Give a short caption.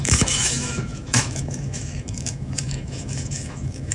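A thin wire being pushed and worked through corrugated cardboard by hand, with the cardboard and popsicle-stick piece handled.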